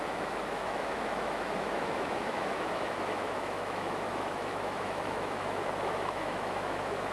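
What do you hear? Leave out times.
Fast-flowing river water rushing over rocks in a steady wash.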